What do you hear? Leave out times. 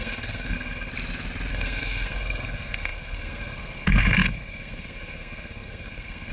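Dirt bike engine running steadily while the bike is ridden along a rough singletrack trail. It is broken by a few loud, sharp knocks and clatters.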